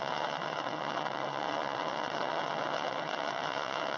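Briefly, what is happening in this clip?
Ride-on miniature railway train running steadily along its track, heard from a carriage.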